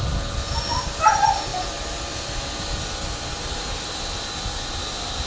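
A beagle gives a brief, high whimper about a second in. A low rumble dies away at the very start, and a steady faint hiss runs underneath.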